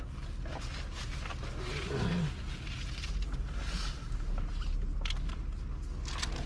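A short animal call falling in pitch about two seconds in, over a steady low rumble with scattered knocks and rattles.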